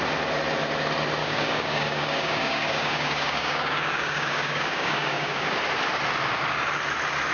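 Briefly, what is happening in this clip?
A line of farm tractors driving past one after another, their diesel engines running steadily with an even hiss of tyres on a wet road.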